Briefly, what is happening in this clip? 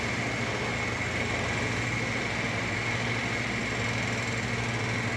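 Heavy diesel engine of a Liebherr R 964B hydraulic excavator running steadily as it works, with a dump truck's diesel alongside.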